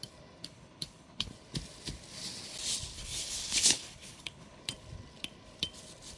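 Dry fallen leaves rustling and crunching as a person moves and kneels on the forest floor, with a louder rustle about two and a half to three and a half seconds in. Scattered sharp clicks and snaps run through it.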